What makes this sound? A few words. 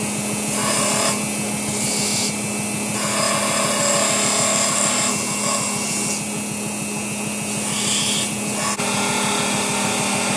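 belt grinder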